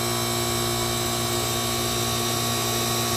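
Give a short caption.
Reciprocating compressor of a 2010 Goodman GSZ13 heat pump humming steadily during a defrost cycle, with the outdoor fan stopped.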